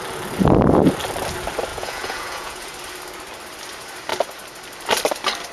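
Bicycle rolling along a concrete trail: steady tyre and riding noise, one brief loud low rumble about half a second in, and a run of sharp rattles and clicks near the end as the bike bumps over the concrete slabs.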